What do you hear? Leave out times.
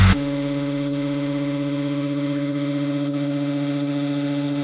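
Pfeiffer rotary vane vacuum pump switched on and running loudly while it pulls the air out of a sealed glass flange.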